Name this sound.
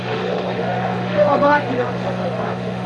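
voices and hum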